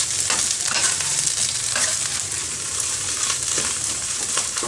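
Pounded chilli paste of dried shrimp, chillies, garlic and shrimp paste sizzling in hot oil in a nonstick wok, stir-fried with a wooden spatula that scrapes and taps against the pan every half second or so.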